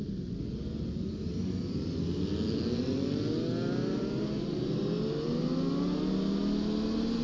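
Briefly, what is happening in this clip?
Sport motorcycle engines pulling away from a stop.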